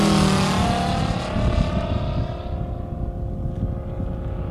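Engine and propeller of a 1/3-scale radio-controlled Mitsubishi A6M Zero model flying past overhead: a steady drone that drops in pitch as it passes, then grows duller as the plane flies away.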